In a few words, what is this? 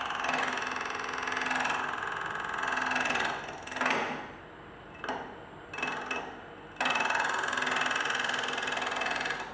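wood lathe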